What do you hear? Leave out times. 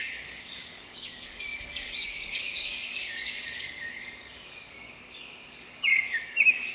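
Songbirds chirping and trilling.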